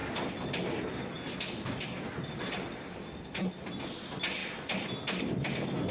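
A house shaking in a strong earthquake: a continuous rumble with irregular sharp knocks and rattles from the walls and furniture.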